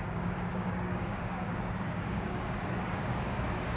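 A single cricket chirping, one short high chirp about every second, over a steady low background hum.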